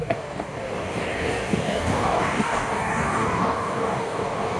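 A passing vehicle, its noise swelling over a couple of seconds and then fading away, after a sharp click at the very start.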